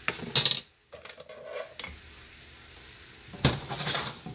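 A spoon clattering and scraping against a wok as diced chicken is scooped out, with two bursts of clatter about half a second in and near the end, over a faint sizzle from the pan.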